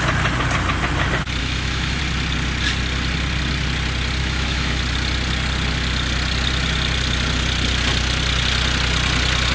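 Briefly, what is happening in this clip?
Diesel tractor engines running steadily: a Farmtrac 60 with a front blade working close by, and a Kubota M6060 pushing a loader bucket full of dirt.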